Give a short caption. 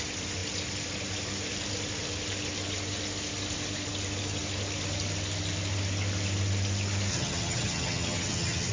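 Steady running, trickling water in a koi pond, with a low steady hum beneath it. A single sharp click comes late on.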